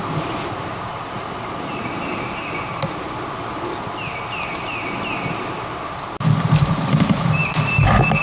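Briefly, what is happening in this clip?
Three short runs of quick, high yelping notes, four or five to a run, like a wild turkey hen yelping.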